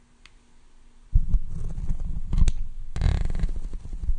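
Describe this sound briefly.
Brushing and rubbing right on the microphone: dry scratchy swishes.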